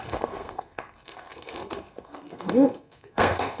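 Tea packaging crinkling and rustling in a series of small clicks as it is pried open by hand, with a sudden louder crackle about three and a half seconds in.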